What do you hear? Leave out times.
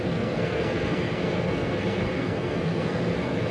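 Mount Washington Cog Railway train climbing on its rack-and-pinion track, a steady, unbroken running noise of the locomotive and coach.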